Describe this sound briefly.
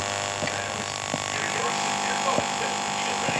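Steady electrical mains-type hum from a silent stretch of VHS tape played back on a TV, with a few faint scattered clicks and knocks.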